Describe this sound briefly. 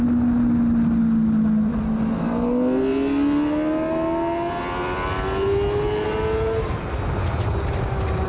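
Onboard sound of a 1000cc superbike engine at speed on a race track.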